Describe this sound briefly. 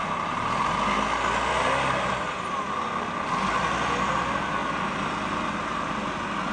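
Heavy diesel engines of a Volvo A40D articulated dump truck and a Volvo L180F wheel loader running steadily as the hauler reverses toward the loader.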